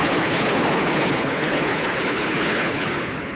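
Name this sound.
rushing noise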